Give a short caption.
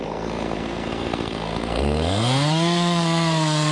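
Stihl two-stroke chainsaw cutting through oak at full throttle in two long cuts, dropping back to idle between them.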